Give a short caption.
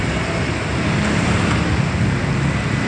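Diesel engine of a large tour coach running as the bus moves off and rolls past close by, with road traffic noise around it.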